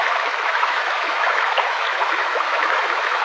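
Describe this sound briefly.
Shallow woodland stream flowing over stones: a steady rush of running water, light in the low end.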